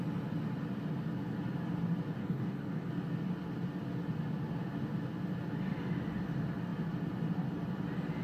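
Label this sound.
wind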